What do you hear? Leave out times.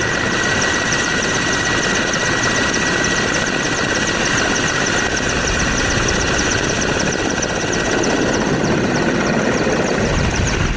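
Aircraft noise recorded on board: helicopter turbine and rotor running steadily with a constant high whine.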